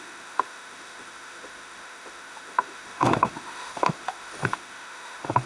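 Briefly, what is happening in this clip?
Footsteps and knocks of someone clambering over stream boulders: irregular sharp clicks and thuds in clusters, with a few quiet pauses. A faint steady hiss runs behind them.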